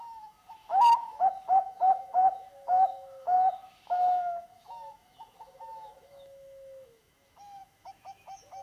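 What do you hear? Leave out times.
Zebra dove (perkutut) cooing.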